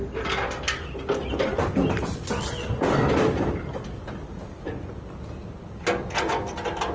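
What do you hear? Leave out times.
Indistinct voices talking among workers, with scattered knocks and clunks of wooden furniture being carried and set down on the lawn.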